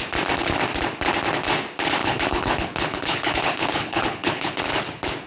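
A long string of firecrackers (a 2-metre "magic whip") going off on the ground in a rapid, continuous run of sharp bangs, with a short break about two seconds in.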